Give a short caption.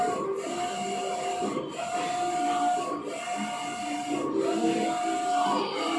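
Large-format tarpaulin printer's print-head carriage sweeping back and forth while printing.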